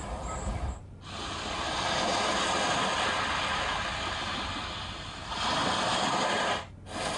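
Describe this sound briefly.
Recorded nature soundscapes from a 2022 Genesis G70's built-in Sounds of Nature feature, heard through the car's speakers inside the cabin.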